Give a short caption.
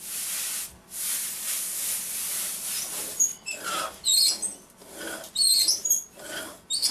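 Hands sliding over and pressing down a sheet of pink polystyrene insulation foam onto two-sided tape. It gives a soft rubbing hiss.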